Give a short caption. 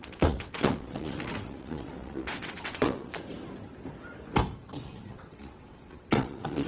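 Aerial firework shells bursting in a display.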